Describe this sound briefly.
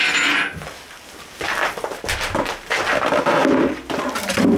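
Irregular knocks and clatter of workshop handling for most of the stretch.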